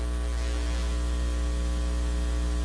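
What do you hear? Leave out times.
Steady electrical mains hum.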